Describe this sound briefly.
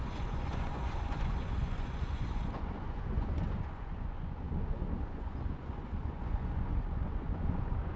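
Wind rushing over the microphone with road and tyre rumble from a road bike riding along at a steady pace.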